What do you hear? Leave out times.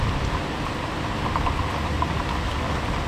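Heavy rain falling steadily in a thunderstorm downpour.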